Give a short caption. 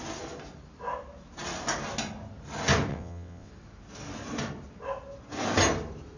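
An old rusty circular saw being handled and turned over on a hard floor: irregular metal clanks and knocks from its housing, blade and loose, rusty blade guard, with several louder knocks among them.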